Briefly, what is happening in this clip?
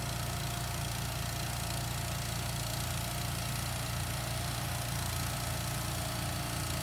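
Small gas engine powering a trailer's hydraulic container lift, running steadily with a fast pulsing beat while the lift handles a portable storage container.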